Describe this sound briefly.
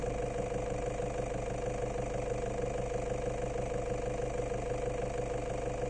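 A vehicle engine running steadily at idle, with an even, unchanging hum.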